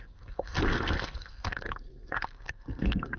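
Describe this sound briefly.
Water gurgling and sloshing against a camera underwater as the diver moves, with frequent irregular swishes and clicks over a low rumble.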